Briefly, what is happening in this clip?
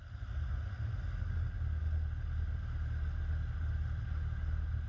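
Kitfox IV floatplane's engine and propeller running steadily at low power on the water.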